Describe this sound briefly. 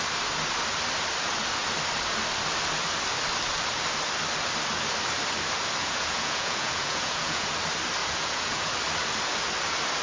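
Rain falling steadily on a swimming pool's water surface, an even, unbroken hiss of drops striking the water.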